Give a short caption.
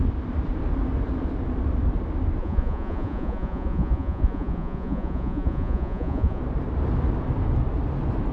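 Steady rumbling noise of a bicycle being ridden along a city street: wind on the microphone and tyres rolling on the road, with traffic around.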